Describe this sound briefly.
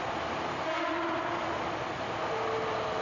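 Hankyu 8300 series electric train heard from inside the car running through a subway tunnel: a loud, steady rumble of wheels on rail.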